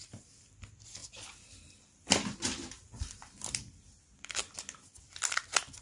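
Foil wrapper of a Topps Chrome Update trading-card value pack crinkling and being torn open: scattered crackly bursts that come thicker near the end, after a quiet start with faint clicks of cards being handled.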